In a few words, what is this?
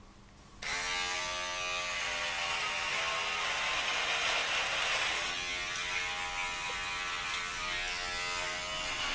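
beard trimmer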